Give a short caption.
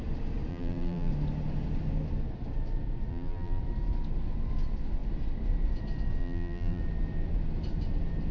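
Volvo B9TL double-decker bus under way, heard from the upper deck: a loud, steady low rumble of engine and road noise, with frequent rattles from the body and fittings and faint whines that drift up and down in pitch as the bus goes.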